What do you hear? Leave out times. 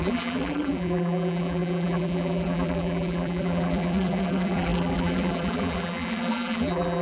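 Formula Ford race car's four-cylinder engine running hard at high revs, heard from the open cockpit with wind noise.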